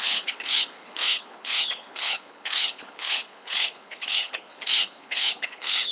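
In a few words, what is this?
grackle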